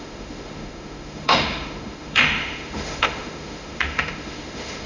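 Snooker shot: the cue tip strikes the cue ball with a sharp click about a second in, and a second sharp click of ball on ball follows about a second later. Several fainter clicks of the balls running on come over the next two seconds.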